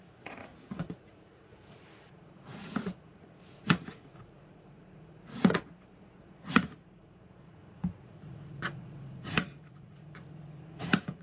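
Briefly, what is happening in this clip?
Kitchen food preparation.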